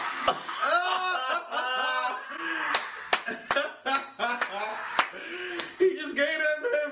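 Men laughing hard, with about six sharp hand claps scattered through the laughter.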